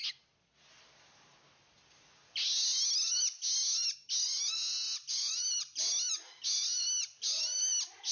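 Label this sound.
shrike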